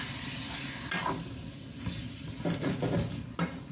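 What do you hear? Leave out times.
Ground pork sizzling in a frying pan while a wooden spoon stirs and scrapes through it, with irregular sharp knocks of the spoon against the pan.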